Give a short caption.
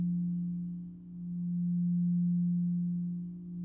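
Frosted quartz crystal singing bowls being rimmed with a mallet, giving sustained pure tones. A higher tone sounds first.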